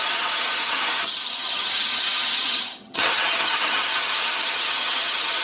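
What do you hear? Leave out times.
Hand-held air plasma cutter cutting through sheet metal.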